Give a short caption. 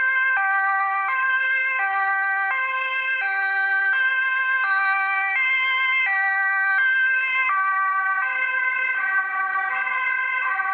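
Dutch ambulance's two-tone siren alternating steadily between two pitches as the ambulance runs on an urgent A1 call with blue lights.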